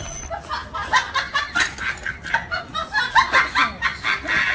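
Human laughter in quick, short bursts.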